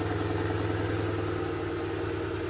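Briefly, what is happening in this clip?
Koenigsegg Agera RS's twin-turbo V8 started.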